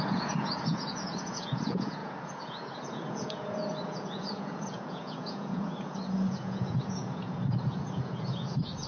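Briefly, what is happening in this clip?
Small songbirds at backyard feeders chirping and twittering, many short high chirps scattered throughout over a steady background hiss, with a few soft thumps.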